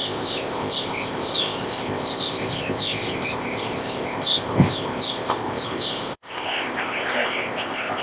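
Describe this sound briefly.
Outdoor ambience of small birds chirping, many short high chirps over a steady low background hiss.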